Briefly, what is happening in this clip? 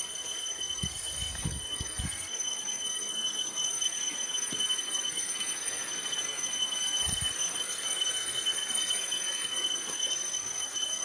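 Steady rush of running water.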